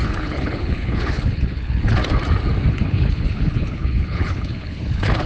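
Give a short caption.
Wind rushing over the microphone of a GoPro worn by a mountain biker riding down a dirt trail, with low rumble and rattle from the tyres and bike over the ground.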